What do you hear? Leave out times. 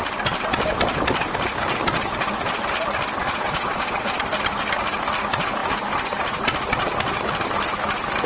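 Vintage stationary engine running steadily with a fast, even chuffing beat.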